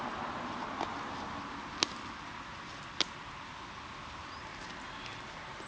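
Outdoor ambience of a vehicle going away into the distance, its noise fading steadily, with three sharp clicks in the first few seconds and a few faint high chirps near the end.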